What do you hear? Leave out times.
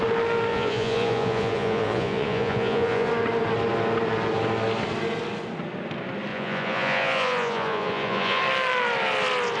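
V8 Supercar racing engines (Holden Commodore and Ford Falcon, 5-litre V8s) running hard on track, the engine note climbing and stepping down through gear changes.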